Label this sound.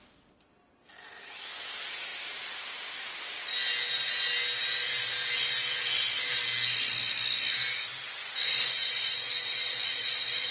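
angle grinder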